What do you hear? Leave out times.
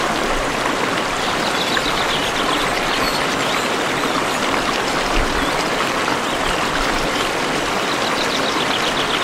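Steady rush and splash of flowing water.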